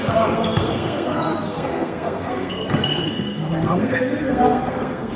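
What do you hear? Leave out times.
The sounds of an indoor basketball game: a basketball bouncing on the court over steady shouting and chatter from players and spectators. It all rings out in a large gymnasium.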